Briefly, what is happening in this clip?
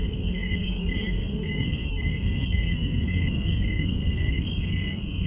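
Night insects chorusing.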